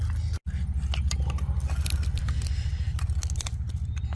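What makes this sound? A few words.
handling noise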